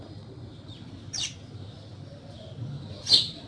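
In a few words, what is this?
bird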